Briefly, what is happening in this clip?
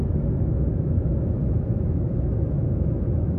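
Steady low cabin noise of a Boeing 737-800 in flight: engine and airflow noise heard from a seat in the rear cabin.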